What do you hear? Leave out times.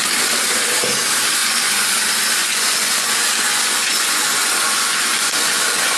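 Scattered small clicks and taps of plastic model tank wagons being handled on the track, over a steady hiss.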